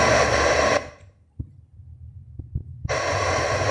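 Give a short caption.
FM static hiss from a Pioneer MVH-98UB car stereo's speaker while it auto-seeks for a station.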